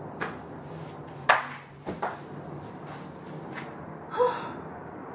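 A few sharp knocks and clicks from painting tools being handled and set down, the loudest about one and a half seconds in, over a steady low hum. Near the end comes a short grunt as a person gets up from the floor.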